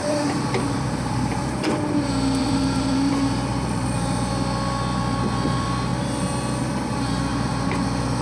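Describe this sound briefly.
JCB 140 tracked excavator's diesel engine running steadily under load as it digs soil and loads a tipper truck.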